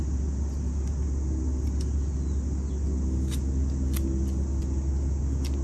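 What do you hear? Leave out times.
Knife cutting into and stripping the skin off a cassava root: scattered sharp cracks and scrapes as the bark-like peel splits away, over a steady low rumble.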